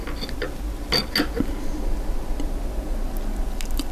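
A few small, sharp metallic clicks and ticks from a stainless steel rebuildable tank atomiser (HAAR RTA) being turned between the fingers as its juice-flow control is set, with two clicks close together just over a second in.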